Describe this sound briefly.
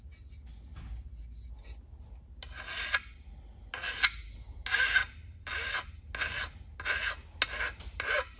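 Hand file being drawn along the edges of aluminium sheet-metal parts to deburr them and smooth out nicks.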